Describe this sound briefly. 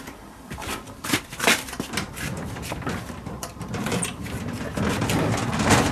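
A domestic cat meowing amid close knocks and rustling.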